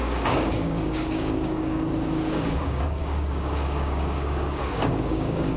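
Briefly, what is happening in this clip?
Small harbour ferry's engine running under the deck with a loud, steady hum, its pitch shifting several times as the boat comes alongside the landing.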